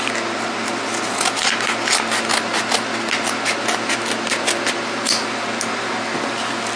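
Scissors snipping through a mailing envelope: a run of short, sharp cuts from about a second in to about five and a half, the last one the loudest.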